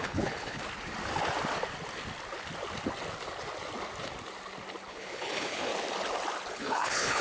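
Small waves lapping and splashing over the stones at the water's edge, with wind on the microphone; a louder splash about six and a half seconds in.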